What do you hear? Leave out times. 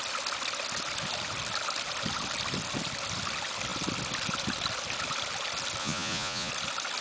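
Water running steadily over stones in a rock-lined garden stream, a continuous trickling and splashing.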